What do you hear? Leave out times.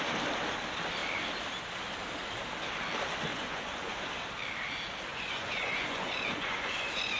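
Small waves washing against a rocky shore, with wind on the microphone.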